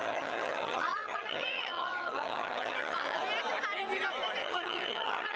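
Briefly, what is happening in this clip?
A woman talking into an interview microphone over the steady chatter of a crowd around her.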